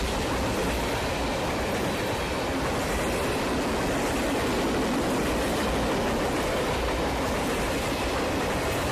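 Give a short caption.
Freight train cars, mostly tank cars, rolling past close by: the steady, loud rolling noise of steel wheels on the rails.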